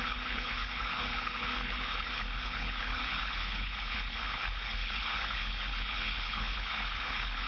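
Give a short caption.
Steady rush of airflow and propeller noise heard from a camera mounted on a flying radio-controlled Cessna 185 float-plane model, with a faint steady motor tone under it.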